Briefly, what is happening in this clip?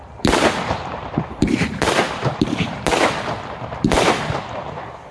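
Fireworks display.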